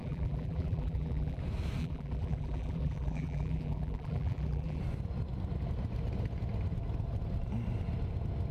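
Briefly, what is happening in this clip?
Honda Gold Wing motorcycle on the move, its engine running steadily under a constant rush of low wind noise on the microphone.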